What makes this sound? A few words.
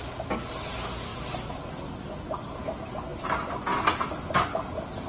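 kitchen handling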